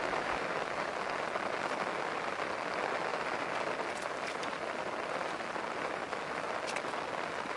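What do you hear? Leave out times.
Steady rain falling on grass and shallow floodwater, an even hiss throughout.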